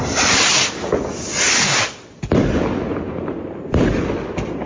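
Two 38 mm shell rockets launching with a loud hissing whoosh each, one after the other. They burst overhead with two sharp bangs about a second and a half apart, followed by a smaller crack and a fading crackle.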